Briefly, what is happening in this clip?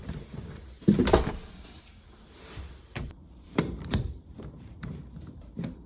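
Loose brass doorknob rattling and its latch clicking as the knob is turned and the door opened and worked back and forth: a string of irregular clicks and knocks.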